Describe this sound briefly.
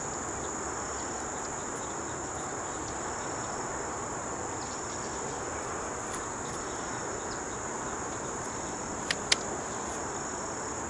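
A steady, high-pitched insect chorus over a faint hiss of outdoor air.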